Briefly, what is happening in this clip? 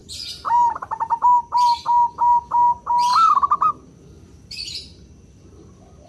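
Zebra dove (perkutut) cooing.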